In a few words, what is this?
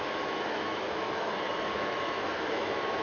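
robot vacuum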